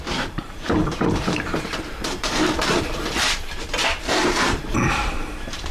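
Hands handling a homemade slow-speed grinder on a wooden workbench, its motor not running: a run of irregular rubbing and scraping noises and light knocks, with a heavier knock about four and a half seconds in.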